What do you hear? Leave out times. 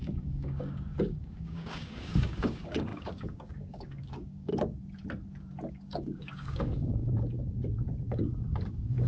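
Water lapping and slapping against the hull of a small fishing boat, with light knocks and clicks.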